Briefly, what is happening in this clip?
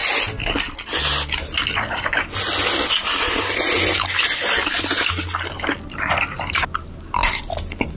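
Close-miked mukbang eating sounds: spicy noodles being slurped and chewed in quick wet bursts.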